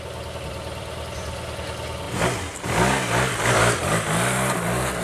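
Motor scooter engine running low and steady, then revving up and pulling away about two and a half seconds in, its pitch rising and falling.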